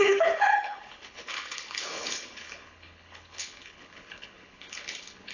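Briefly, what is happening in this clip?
Crinkling of a plastic snack-bar wrapper in two bursts.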